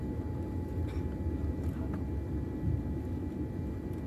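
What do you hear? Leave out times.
Airliner cabin noise during landing: a steady low rumble of jet engines and airflow.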